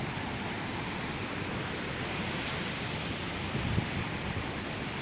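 Steady rushing of a large waterfall close by, its spray and wind buffeting the microphone. A brief knock about four seconds in.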